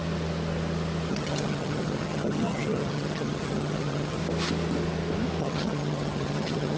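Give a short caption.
Steady low mechanical hum.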